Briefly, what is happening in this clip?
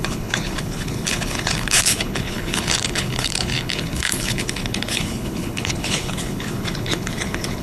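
Foam 3D puzzle pieces handled and pressed into slots in a foam base: scattered light clicks, scrapes and rustles, with a few sharper clicks.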